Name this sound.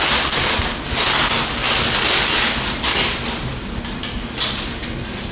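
surgical instruments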